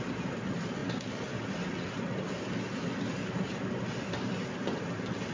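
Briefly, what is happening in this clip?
Rice stir-frying in a wok: a steady sizzle and rush, with a spatula stirring and scraping the rice around the pan and a few faint taps.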